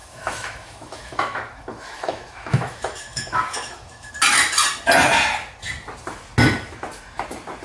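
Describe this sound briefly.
Scattered clinks and clatters of hard objects being handled, irregular and short.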